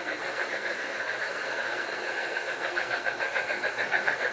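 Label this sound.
model train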